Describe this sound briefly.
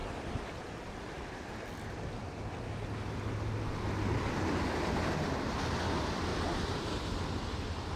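Ocean surf washing and breaking over shoreline rocks, with wind buffeting the microphone.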